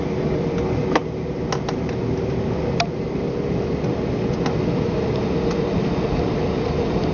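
Cabin noise of an Airbus A319 climbing out after takeoff: a steady rush of engine and airflow noise with a steady hum. Two sharp clicks come about a half and two and a half seconds in.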